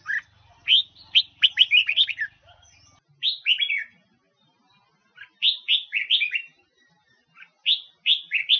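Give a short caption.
Red-whiskered bulbul of the Huế strain singing.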